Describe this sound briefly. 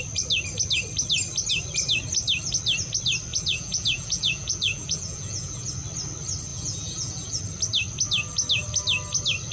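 Common tailorbird singing.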